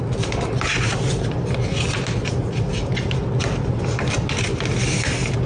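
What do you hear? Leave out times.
A sheet of paper being folded and creased by hand.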